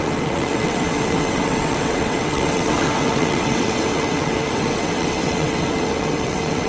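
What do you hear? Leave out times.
Blue Angels F/A-18 Super Hornet jet engines running at ground idle.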